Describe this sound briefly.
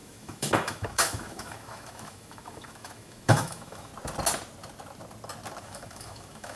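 Hard plastic clicks, taps and rattles as a Roborock robot vacuum's casing is handled and its top shell is pried off the chassis. About five sharp knocks stand out over a lighter clatter.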